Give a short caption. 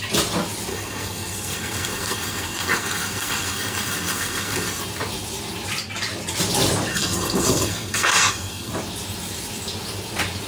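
Dishes and cutlery clattering at a kitchen sink while a tap runs.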